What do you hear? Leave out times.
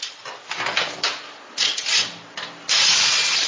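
Irregular knocks and clatter of hard parts being handled and set down, a few strikes ringing briefly.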